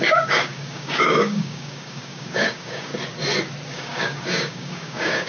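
A girl's short, breathy gasps, about nine of them spread through, as in sobbing.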